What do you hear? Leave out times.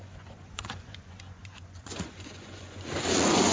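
Snowboard edge scraping over groomed snow as the rider skids to a stop close by.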